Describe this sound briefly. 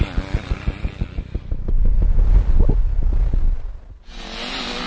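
Motocross dirt bike engines revving hard as the bikes ride the track.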